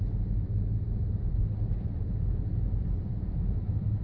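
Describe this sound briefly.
Four-wheel-drive truck with big knobby tires driving on a snow-covered road, heard from inside the cab: a steady low rumble of engine and tyres on snow.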